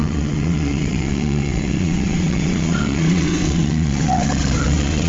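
A motor vehicle engine running steadily, a low hum that grows slightly louder.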